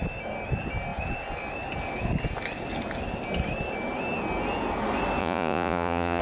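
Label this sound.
level crossing alarm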